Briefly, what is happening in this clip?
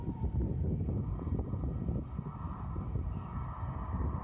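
JR Kyushu 783 series electric express train approaching and running through a station without stopping.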